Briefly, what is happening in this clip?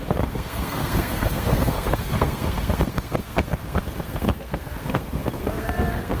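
Wind buffeting the microphone on a moving Honda motorcycle, over a low rumble of engine and road. The gusts come and go unevenly.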